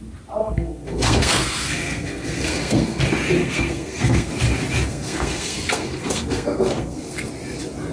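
Rustling and handling noise as a knitted sleeve brushes over a cloth-covered table and a hand places a magnetic stone into a foam tray, with a few soft knocks. The rustling starts about half a second in.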